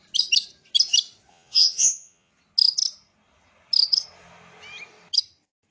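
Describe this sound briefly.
Long-tailed shrike singing.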